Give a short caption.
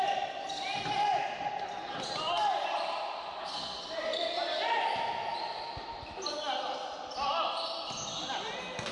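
Indoor basketball game: a ball bouncing on the court amid players and spectators calling and shouting, with no clear words, all echoing in a large gym hall.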